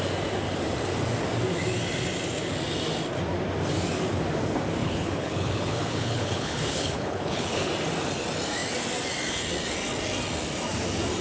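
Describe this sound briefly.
Steady din of RC drift cars running on an indoor track: small electric motors whining up and down in pitch, with tyres sliding over the smooth, shiny surface.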